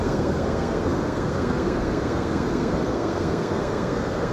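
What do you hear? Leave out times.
Steady, dense rumbling noise of wind on the microphone and surf on the beach, unchanging throughout.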